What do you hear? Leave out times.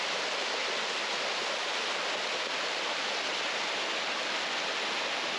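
A waterfall in flood, the Uracher Wasserfall running high after heavy rain and snow.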